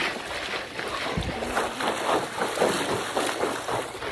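Swimming-pool water splashing and sloshing right at the microphone as a person swims, an irregular, fairly loud wash of water noise.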